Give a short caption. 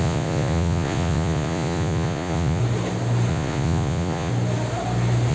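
A tour boat's engine running under way with a steady low drone that pulses evenly, over the rush of water along the hull and some wind.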